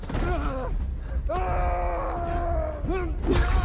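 Two men grunting and groaning with strain as they grapple on the ground, in long drawn-out cries that sag in pitch, with a few sharp hits in between.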